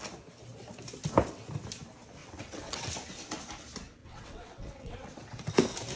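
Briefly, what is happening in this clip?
Young Portidoodle puppies' paws pattering and claws clicking on a hard wooden floor as they scamper and play.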